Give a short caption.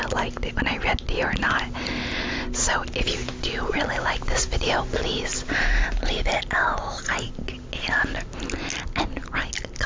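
A woman whispering close to the microphone, her soft speech dotted with small sharp clicks.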